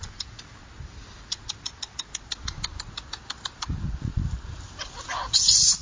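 An animal's short, high chirps repeat evenly at about four or five a second, then stop. Near the end comes a loud, brief rustling.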